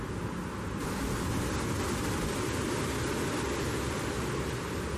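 Wind gusting through trees and rustling autumn leaves; the gust swells about a second in and eases a little near the end.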